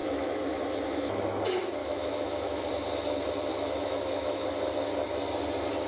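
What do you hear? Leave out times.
Metal lathe turning a cold-drawn steel shank with a carbide insert tool: the lathe's motor and gearing run steadily under the hiss of the cut.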